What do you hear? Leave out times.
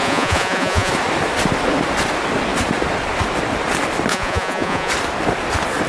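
Footsteps crunching and rustling through dry leaf litter on a forest trail, irregular steps over a steady outdoor hiss.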